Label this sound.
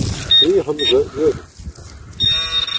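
metal detector pinpointer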